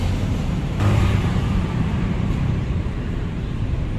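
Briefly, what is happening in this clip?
Street traffic passing by.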